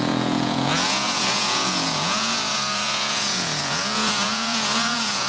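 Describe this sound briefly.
Small petrol engine of a handheld power tool, revving up and dropping back over and over as it works.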